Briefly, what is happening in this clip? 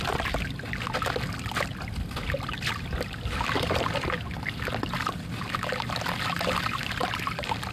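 Dry gray sand chunk crumbled by hand, its grains pouring and trickling down into a tub with many small crisp crunches.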